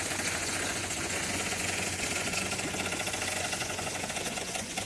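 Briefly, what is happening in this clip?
Steady rush of water flowing along a stone-lined irrigation canal fed by a wooden water wheel.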